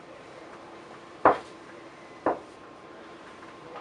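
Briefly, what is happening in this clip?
Small sharp clicks and taps from hands working a new rubber seal into the brass cartridge of a Gummers 1500 thermostatic shower valve: three distinct clicks.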